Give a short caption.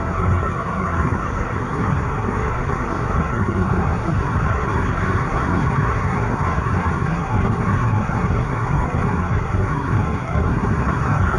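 Wind buffeting the microphone of a moving motor scooter, over the steady running of the scooter's engine, a Yamaha Mio i 125's small single-cylinder, and the surrounding traffic.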